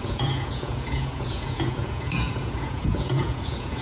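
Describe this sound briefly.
Wire spider skimmer clinking against a stainless steel stockpot and a ceramic plate while boiled chicken is lifted out of the broth and set down: a few sharp separate clinks.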